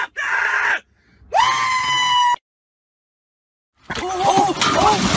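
A person's scream rises and is held for about a second, then cuts off into silence. After about a second and a half, water splashes as someone goes in beside a dock, with shouting voices over it.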